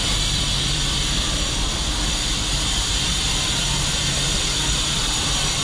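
Steady rushing hiss over a low, even hum, unchanging throughout, like large machinery or a vehicle running continuously.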